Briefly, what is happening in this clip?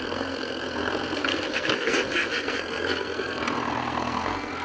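JCB 3DX backhoe loader's diesel engine running while the loader pushes and levels sand.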